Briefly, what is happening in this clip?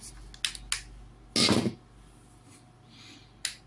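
Scattered small clicks and plastic handling noises from a rechargeable COB LED work light as its charging cable is unplugged and the light is switched on and handled.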